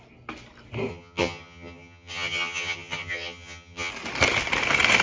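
A paper fast-food bag crinkling and rustling as it is handled and opened, with scattered crackles at first and a denser, louder crinkling from about three and a half seconds in.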